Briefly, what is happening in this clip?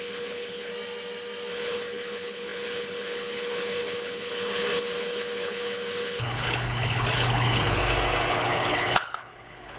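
Woodshop power tools shaping wooden pattern blocks in several edited stretches, chiefly a spindle sander running and sanding the curved edges of the blocks.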